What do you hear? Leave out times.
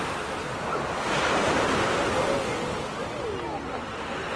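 Small waves breaking on a sandy beach.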